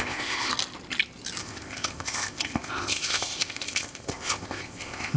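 Close-up biting and chewing of KFC fried chicken: crunchy bites, wet squishy chewing and lip smacks. Near the end comes a short, loud, falling voice sound.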